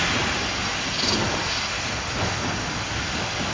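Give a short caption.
Steam locomotive moving slowly, wheels and running gear rumbling on the rails, with repeated bursts of steam hiss.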